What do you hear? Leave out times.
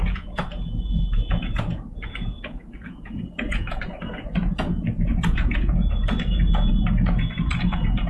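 Computer keyboard being typed on in quick, irregular runs of keystrokes.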